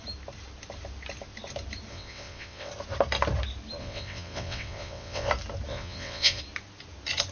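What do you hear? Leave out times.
Small clicks, taps and knocks of hands and a screwdriver working on the Stihl FS51 AVE's small two-stroke engine and its plastic fuel tank during reassembly.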